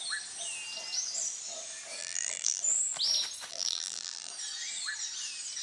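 Rainforest ambience: many birds chirping and whistling at once. The calls are short and high, some sliding up or down in pitch, over a faint steady hiss.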